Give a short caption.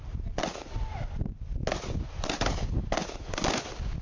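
Several pistols firing on an outdoor range.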